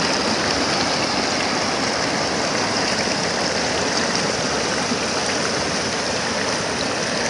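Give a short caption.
River water rushing and churning close up where it pours over a low overflowing concrete weir.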